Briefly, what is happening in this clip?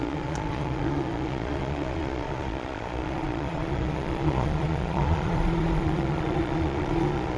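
Seibu 2000 series electric train running, heard from inside the car directly above its line breaker.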